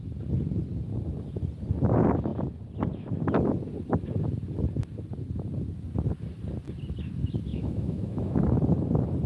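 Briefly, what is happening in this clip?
Strong wind buffeting the microphone: a loud, gusting low rumble that swells and dips unevenly, with short thumps as gusts hit.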